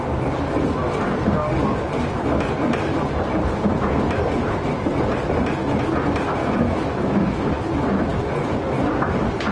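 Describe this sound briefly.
Tram running along street track, heard from inside: steady wheel-on-rail rumble and rattle.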